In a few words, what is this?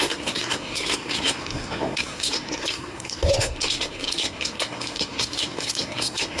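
eating noodles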